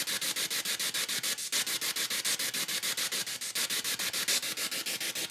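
Spirit box sweeping through radio stations: a steady hiss of radio static chopped into rapid, even bursts, about eight a second.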